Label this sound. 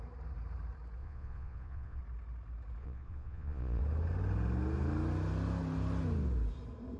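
truck engine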